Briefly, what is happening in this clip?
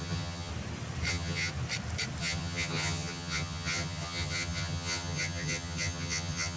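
A rubber-tapping knife shaving a thin strip of bark along the tapping groove of a rubber tree.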